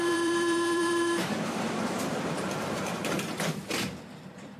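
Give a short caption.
Rubber-tyred Paris Metro Line 1 train running through the tunnel, heard from inside the car.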